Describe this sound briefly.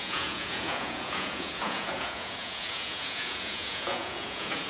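Factory production line running: a steady hiss with occasional sharp knocks.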